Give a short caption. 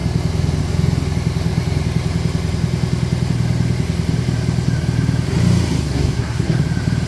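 BMW R18 Bagger's 1802 cc boxer twin, fitted with a Vance & Hines aftermarket exhaust, catches and idles steadily.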